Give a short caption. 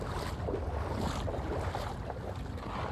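Flowing river water with wind buffeting the microphone.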